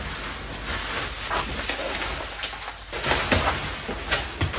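Cloth rustling with soft, irregular taps and knocks: trousers being handled and pulled on.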